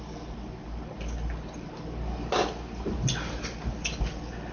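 A person drinking from a drink can with faint swallowing. About two and a half seconds in there is one sharp knock, followed by a few softer clicks.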